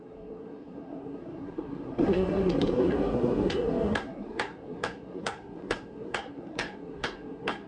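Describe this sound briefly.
Hand-hammer blows on red-hot steel on an anvil, fullering the blade bevels with a cross-peen hammer.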